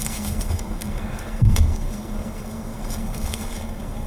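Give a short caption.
X-Acto craft knife cutting into a plastic alcohol-marker barrel: faint scraping.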